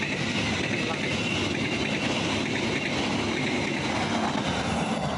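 The passenger coaches of an express train pass at speed close by: a loud, steady rumble of wheels running on the rails.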